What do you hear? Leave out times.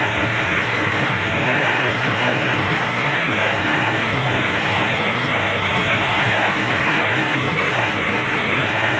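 Electric motor and hydraulic pump of a crane's power pack running steadily with a low hum and a faint whine.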